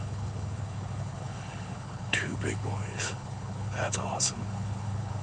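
A man whispering in three short bursts, near the start, around the middle and about four seconds in, over a steady low hum.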